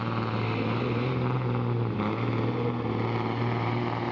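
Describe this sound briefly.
Long-nose Peterbilt semi tractor's diesel engine running hard while it pulls a weight-transfer sled down a dirt track.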